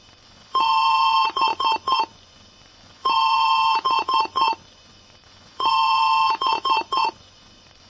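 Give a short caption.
Computer beep code from a PC speaker.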